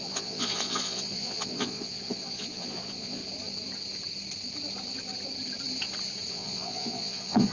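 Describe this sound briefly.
Cicadas chirring in a steady high drone, with scattered clinks and knocks from ice, glass and bottles being handled as a cocktail is mixed.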